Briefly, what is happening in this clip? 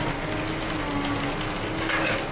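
Chopped vegetables sizzling and crackling as they stir-fry in hot oil with ginger and garlic in a pan, a steady hiss with scattered pops.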